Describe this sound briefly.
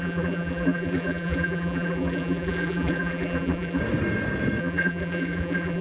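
Freight train of tank cars rolling past at a grade crossing: a steady rumble of steel wheels on rail. A constant high-pitched tone rides above it.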